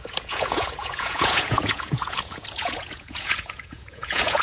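Shallow muddy water splashing and sloshing around a person wading and feeling through the mud by hand, in irregular bursts.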